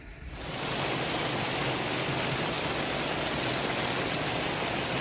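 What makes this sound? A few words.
rushing water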